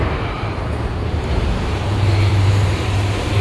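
Steady background noise: a rushing hiss with a low hum underneath that grows a little more prominent about halfway through.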